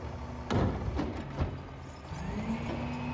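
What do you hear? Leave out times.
A rear-loader garbage truck's diesel engine idles while a trash cart is tipped into the hopper by hand.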